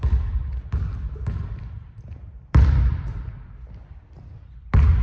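Basketball bouncing on a hardwood gym floor: about five sharp, irregularly spaced bounces, each echoing in the large hall.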